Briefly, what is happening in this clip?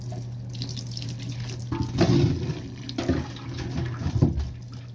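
Water running from a tap into a sink with a steady low hum.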